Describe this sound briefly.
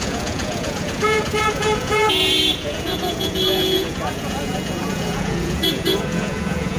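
Busy street noise.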